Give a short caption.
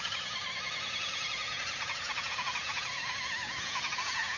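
Electric motor and gear drive of an RC scale crawler truck whining as it is driven through mud.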